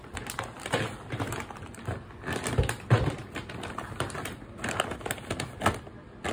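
Large plastic zip-lock bags of dry fried snacks being picked up and shifted, giving irregular crinkling and rustling with the snacks shaking inside, and a few louder knocks as bags are set down.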